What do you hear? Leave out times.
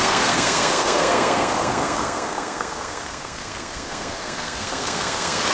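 Ocean waves washing in.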